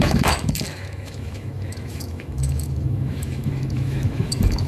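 A small toy ball and a cat's paws clattering and knocking on a hard floor, a quick cluster of sharp clicks in the first second, then scattered soft thuds as the cat moves close by.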